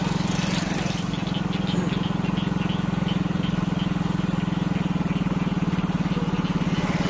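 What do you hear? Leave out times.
Small motorcycle engine running at a steady cruising speed, heard from the rider's seat, with wind and tyre noise on a rough asphalt lane.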